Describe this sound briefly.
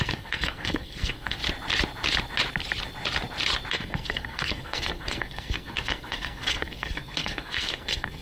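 A deck of Osho Zen Tarot cards being shuffled by hand: a continuous run of quick, irregular card flicks and slaps.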